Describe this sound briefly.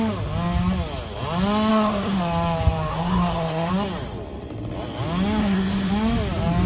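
Two-stroke chainsaw cutting through a palm trunk.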